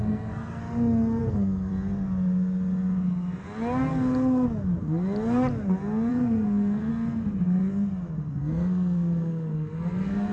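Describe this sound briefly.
Snowmobile engine revving up and down as the throttle is worked while the sled ploughs through deep powder.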